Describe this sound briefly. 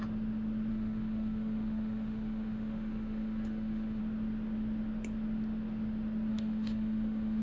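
A steady machine hum with one constant low tone, with a few faint, short clicks as a thin plastic tube is trimmed with cutters.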